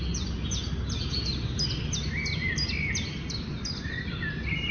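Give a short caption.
Small songbirds chirping and twittering throughout.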